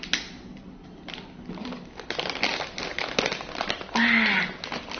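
Crinkling and crackling of a stiff plastic wrapper on a box of pastries, picked at and pulled by hand. A brief voice-like sound comes about four seconds in.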